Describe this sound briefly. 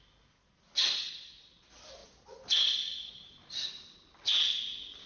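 Sharp snaps of a taekwon-do uniform (dobok) cracking with each fast technique of a pattern.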